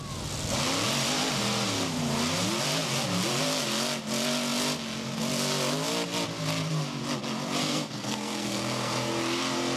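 Monster truck engine revving hard, its pitch rising and falling again and again as the throttle is worked, with a loud rushing hiss over it.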